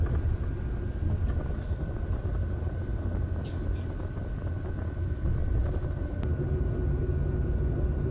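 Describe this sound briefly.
Cabin noise inside an intercity coach travelling at highway speed.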